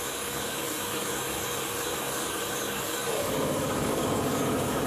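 HY1210 mini circular knitting machine running steadily with a loud mechanical whir as it knits a fabric tube. About three and a half seconds in, a rapid, even rattle joins in.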